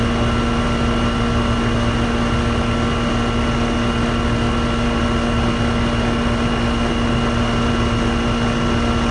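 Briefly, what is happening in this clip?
A steady hum with a few constant tones over an even hiss, unchanging throughout.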